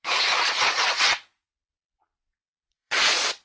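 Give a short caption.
Compressed-air blow gun giving three blasts of hissing air.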